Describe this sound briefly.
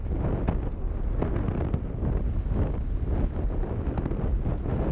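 Wind buffeting a helmet-mounted GoPro's microphone during a fast mountain-bike descent on a rough dirt trail: a loud, continuous low rumble broken by frequent irregular knocks and rattles from the bike and tyres over the ground.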